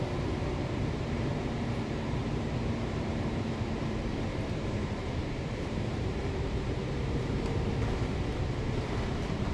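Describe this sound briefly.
Volvo B9TL double-decker bus cruising at speed, heard from inside: a steady drone from its six-cylinder diesel engine under tyre and wind noise.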